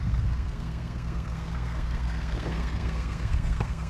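Water trickling and splashing over a steady low mechanical hum from a moored motor yacht.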